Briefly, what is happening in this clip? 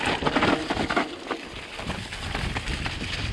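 Specialized Enduro Comp mountain bike on a wet, muddy trail descent: steady wind on the microphone over the tyres rolling through mud, with irregular knocks and rattles from the bike.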